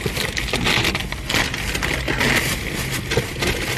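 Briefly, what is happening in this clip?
Paper sandwich wrappers crinkling and rustling as wrapped sandwiches are handled: a dense, irregular run of small crackles.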